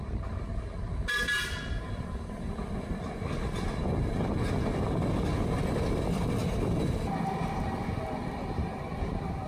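TECO Line streetcar sounding one short toot of its horn about a second in, then rumbling past on its rails, loudest in the middle, with a steady whine joining near the end.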